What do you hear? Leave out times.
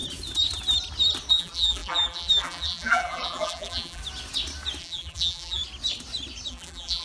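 A brood of domestic ducklings peeping, many short high-pitched peeps in quick runs that overlap almost without pause. Now and then a lower, longer call from a larger bird sounds under them.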